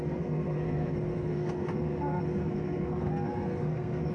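Steady hum of a passenger jet's engines at low power, heard inside the cabin as the airliner taxis onto the runway, with two constant low drones under an even rushing noise.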